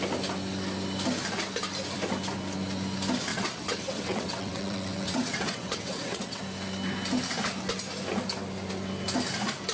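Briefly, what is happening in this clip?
Packaging machine running: a steady motor hum under continual irregular clicking and clattering of its mechanism.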